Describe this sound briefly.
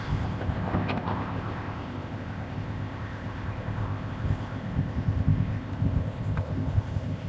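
A hydraulic excavator's diesel engine runs steadily while its demolition grab tears at steel sheeting and blockwork, giving intermittent crunches and clatters of falling debris.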